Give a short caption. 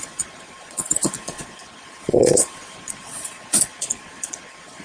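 Typing on a computer keyboard: irregular, separate key clicks.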